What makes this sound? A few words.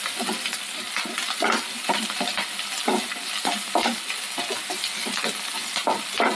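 frying food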